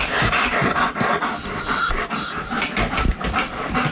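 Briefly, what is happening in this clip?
Black German Shepherd panting close up, rapid breaths in a steady run, with a few low thumps.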